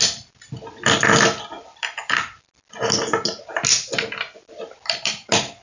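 Plastic Lego bricks being handled and pressed together on a wooden table: a series of short clicks and knocks, the sharpest about three and a half seconds in.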